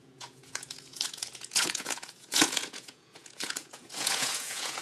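Baseball card pack wrapper crinkling and tearing as a pack is pulled open by hand, in a string of short bursts of rustle spread over a few seconds.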